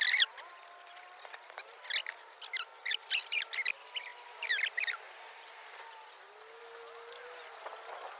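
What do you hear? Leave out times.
Small birds chirping.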